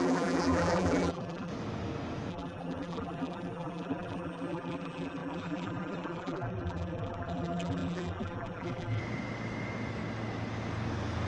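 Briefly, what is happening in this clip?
Diesel engine of a heavy Caterpillar earthmoving machine with a steady low hum.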